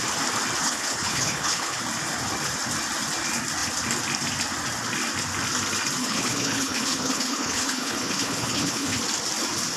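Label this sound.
rain and floodwater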